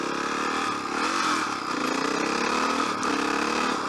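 Honda motorcycle engine accelerating away from a stop, its pitch climbing and then falling back twice as the rider shifts up through the gears.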